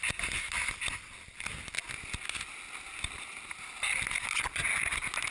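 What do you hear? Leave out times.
Snowboard sliding and turning on packed snow.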